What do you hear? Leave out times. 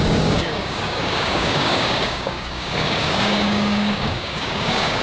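Boat engine running under way.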